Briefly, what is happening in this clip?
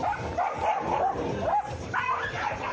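Dogs fighting: a continuous tangle of barks and yelps from two or more dogs scuffling.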